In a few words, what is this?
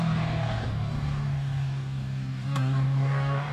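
rally car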